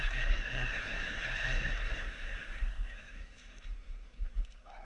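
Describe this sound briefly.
Downhill mountain bike rolling fast over a dirt trail, heard from a helmet-mounted camera: steady wind rush on the microphone with the rumble and knocks of the tyres and bike over the ground.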